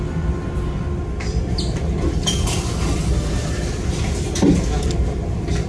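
Steady low rumble of a ferry's engines under way, heard inside the ship's dining room, with light clicks of wooden chopsticks and tableware. A single louder knock comes about four and a half seconds in.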